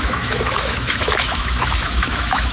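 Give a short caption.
Floodwater trickling along a street kerb.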